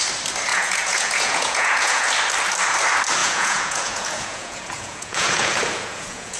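An audience clapping and applauding, fading after about four and a half seconds. A single sharp thump comes about five seconds in.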